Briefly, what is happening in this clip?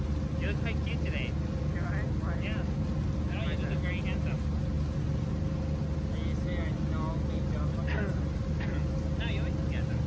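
Passenger ferry's engine droning steadily with a low hum, with short bursts of voices over it now and then.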